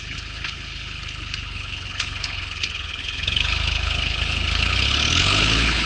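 Toyota Hilux pickup's engine running low and steady, then revving up about three seconds in as the truck climbs over a rock; the pitch rises and eases back down near the end.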